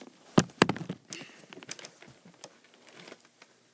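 Handling noise: two sharp thumps a little after half a second in, then scattered light knocks and rustles as the camera is moved and set down and plush toys are handled.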